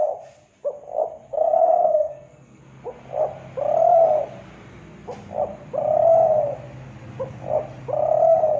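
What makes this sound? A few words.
spotted dove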